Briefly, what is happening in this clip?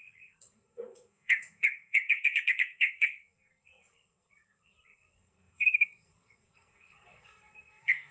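Yellow-vented bulbul singing in bursts.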